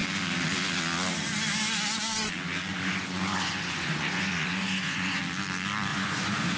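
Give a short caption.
Motocross bike engines revving hard, rising and falling in pitch through the gears as several dirt bikes race past one after another on a dirt track.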